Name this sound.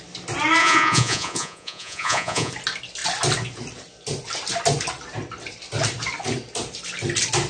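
water tap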